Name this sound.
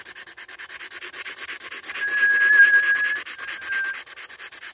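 marker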